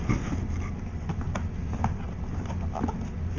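Cardboard product boxes being handled and shifted, giving scattered light knocks and scrapes over a steady low hum.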